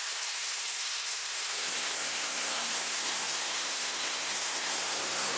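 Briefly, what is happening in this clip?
Loud, steady rush of wind over a camera mounted on the outside of a gyroplane in flight.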